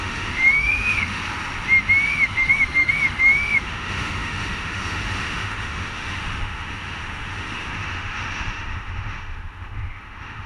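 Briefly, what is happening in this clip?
Bicycle disc brakes squealing in short, high chirps, in quick runs of three to five at a time, over a steady rumble of wind and tyres on the dirt fire road.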